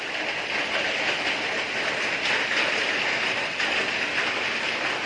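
Heavy rain falling steadily on a corrugated metal roof, an even hiss with a few faint ticks.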